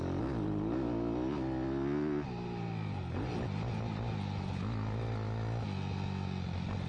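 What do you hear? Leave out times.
Thumpstar 190 pit bike's single-cylinder four-stroke engine ridden hard on a dirt track, its pitch rising and falling over and over as the throttle is opened and closed through the corners and jumps.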